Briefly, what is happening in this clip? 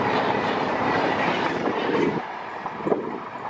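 Express train of LHB passenger coaches passing close by at speed: a loud, steady rush of wheel and rail noise with rapid clickety-clack over the rail joints.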